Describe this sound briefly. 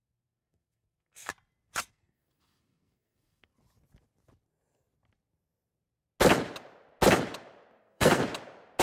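CMMG Anvil .458 SOCOM semi-automatic rifle firing 350-grain Black Butterfly rounds.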